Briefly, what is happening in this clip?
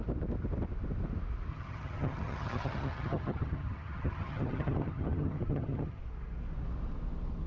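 Steady road and engine noise of a moving car, heard from inside the cabin.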